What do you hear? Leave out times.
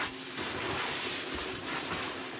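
A steady low buzzing hum.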